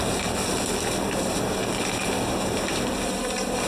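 Plastic bubble wrap rustling and crinkling with small scattered crackles as it is handled and pulled off a packaged part.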